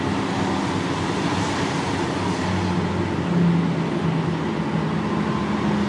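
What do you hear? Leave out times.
Cabin sound of an NAW trolleybus in motion: the electric drive's whine slides down in pitch as the bus slows, over steady road and tyre noise.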